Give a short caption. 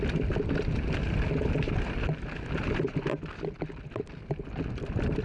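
Mountain bike descending a dirt downhill trail: a loud, continuous rumble of the tyres over dirt, roots and stones, with many sharp clicks and rattles as the bike jolts over bumps.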